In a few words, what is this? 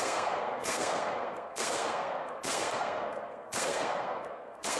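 rifle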